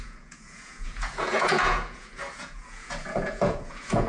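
Plastic washer outlet box clattering as it is handled and fitted into an open stud wall: a rattling clatter about one and a half seconds in, then a few sharp knocks.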